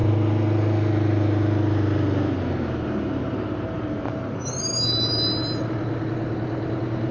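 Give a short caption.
Heavy vehicle engine running with a steady hum.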